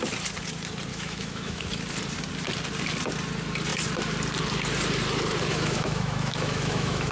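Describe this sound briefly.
Hands squishing and mixing grasshoppers in a wet batter in a plastic plate.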